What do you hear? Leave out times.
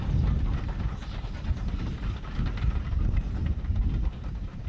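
A steam locomotive working a train of coaches past, its exhaust and the running of the train heard as a continuous rumble that rises and falls.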